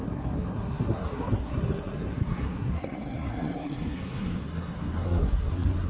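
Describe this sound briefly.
Wind buffeting the microphone, a gusty low rumble.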